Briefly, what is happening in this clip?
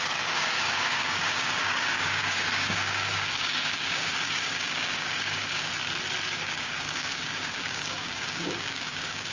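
Millet dosa batter sizzling on a well-heated dosa griddle as it is ladled on and spread outward in circles.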